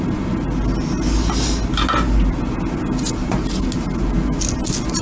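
A few light clicks and clinks of small hard parts being handled on a workbench: the LED cube kit being picked up and turned over, its circuit board and LED legs knocking, the loudest click about two seconds in. A steady low hum runs underneath.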